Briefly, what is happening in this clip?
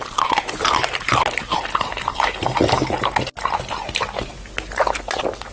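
A dog biting and chewing a slice of raw beef held out by hand, irregular chewing and biting sounds coming in quick uneven succession.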